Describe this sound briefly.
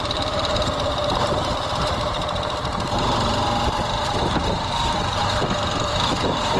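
Motorcycle engine running steadily as the bike rides along a dirt road, with a constant drone.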